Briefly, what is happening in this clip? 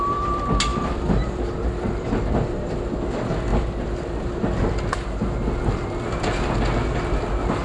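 Toronto subway train running along the track, a steady rumble with occasional clicks over the rail joints.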